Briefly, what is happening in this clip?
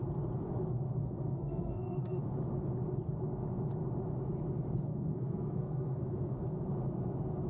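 Steady cabin noise inside an Infiniti M37S sedan cruising at highway speed: a low drone of tyres on the road and the engine running.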